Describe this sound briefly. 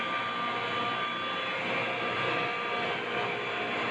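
Ice plant refrigeration machinery running steadily: reciprocating refrigeration compressors together with electric pump motors, giving a loud, unbroken mechanical drone with several steady whines in it.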